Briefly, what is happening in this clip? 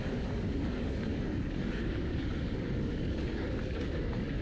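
A mountain bike descending a dirt trail at speed: a steady rush of wind on the camera microphone over a dense low rumble from the tyres and bike on the trail.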